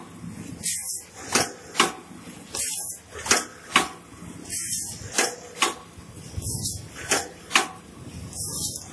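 Automatic toilet-paper and kitchen-towel roll packing machine running through its cycle about every two seconds. Each cycle brings a short hiss and sharp mechanical clacks, and the cycle grows quieter over the last couple of seconds.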